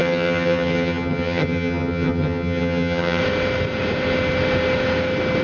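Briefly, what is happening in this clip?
Atlas 350 material handler's diesel engine and hydraulics running under load as the machine works its clamshell grab.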